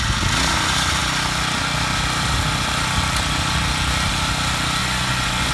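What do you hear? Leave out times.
Honda Komame F200 mini tiller's small 2 hp engine running.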